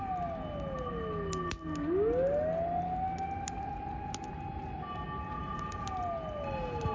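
Several emergency-vehicle sirens wailing at once in the distance, answering a mountainside forest fire. One siren winds slowly down in pitch, swings back up and holds, then starts to fall again near the end, while another holds a steady higher tone. A sharp click cuts in about one and a half seconds in.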